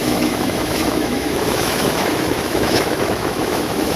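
Wind buffeting the microphone over the steady rush of water along a sailing catamaran's hulls.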